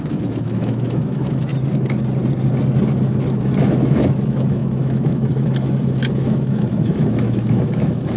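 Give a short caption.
Car engine running while driving, a low hum whose pitch steps up and down several times, under a constant rush of strong wind carrying sand, with scattered sharp ticks.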